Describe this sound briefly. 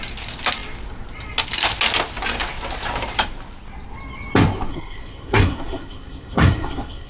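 Dry thatch and bamboo poles rustling, crackling and clattering as an old thatched roof is pried apart and pulled down.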